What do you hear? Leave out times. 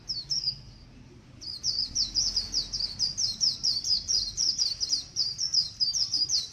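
White-eye singing: a few high chirps.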